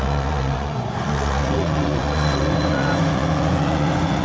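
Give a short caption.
Diesel engine of a truck-mounted mobile crane running under load while hoisting.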